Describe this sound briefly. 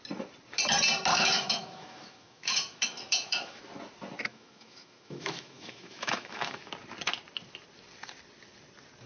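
Scattered light clinks and taps of glass and small parts.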